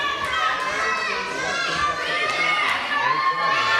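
Children shouting and cheering from the sidelines of a children's judo match, many high voices overlapping, with crowd noise in a large hall.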